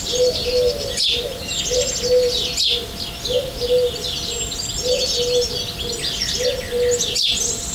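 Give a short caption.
Several birds singing and chirping, with many quick high calls over a low, short note that repeats over and over.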